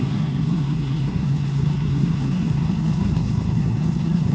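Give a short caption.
Scag commercial walk-behind mower's engine running steadily at mowing speed as it cuts grass.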